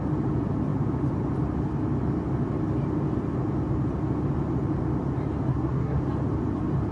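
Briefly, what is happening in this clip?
Steady engine drone of a Boeing 757-300's wing-mounted turbofan in flight, heard inside the cabin at the wing: a loud, even rumble with a low buzzing hum held on a constant pitch.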